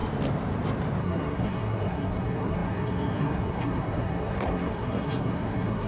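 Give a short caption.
Plastic headlight housing being handled and set into place on the car's front end.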